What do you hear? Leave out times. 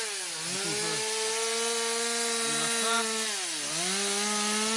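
Two-stroke chainsaw cutting into a log on top of a log-house wall, its engine note rising and dipping over and over as the chain bites and eases off.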